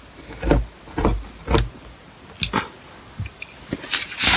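We R Memory Keepers Sew Easy piercing tool's spiked wheel rolled along a ruler over paper: four sharp clicks about half a second apart, then lighter ticks, and a short scraping rustle near the end. It is pressed too lightly to pierce the paper fully.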